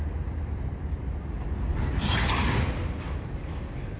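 Freight train tank cars rolling slowly on the rails as the train backs up, a steady low rumble with a louder rush of wheel-and-rail noise about two and a half seconds in.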